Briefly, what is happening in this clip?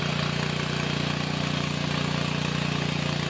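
Oshima walk-behind mini tiller's small engine running steadily under load while its rotary tines dig into dry soil.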